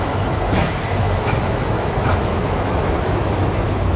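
Great Orme Tramway's cable-hauled tramcar running on its rails: a steady low rumble with a few faint clicks.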